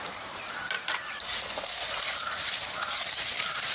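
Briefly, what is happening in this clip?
Tempering of dry red chillies and curry leaves sizzling in hot oil in a steel pan, scraped and stirred with a wooden spatula.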